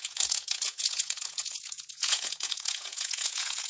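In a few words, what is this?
card pack wrapper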